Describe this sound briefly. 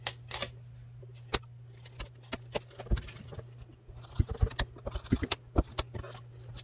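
Small carving knife whittling a softwood fan bird cut from a 2x4: irregular sharp clicks and short scraping cuts as chips come off the wood. A steady low hum runs underneath.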